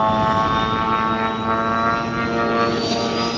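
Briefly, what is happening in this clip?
3W 70cc two-stroke petrol engine of a 1/5 scale model SBD Dauntless in flight, driving the propeller steadily.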